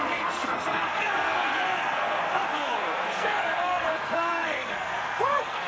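Basketball sneakers squeaking on a hardwood court during live play: many short squeaks that rise and fall in pitch and overlap one another, over a steady crowd noise.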